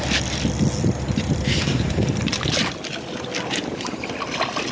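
Scattered splashes and knocks at the side of a boat as a hooked smallmouth bass is brought in to be landed. Wind rumbles on the microphone for the first three seconds.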